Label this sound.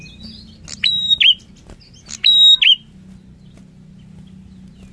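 songbird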